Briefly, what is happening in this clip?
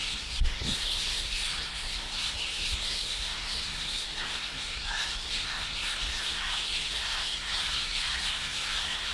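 A dense, continuous chorus of many birds calling and chattering together as they gather in a roost tree.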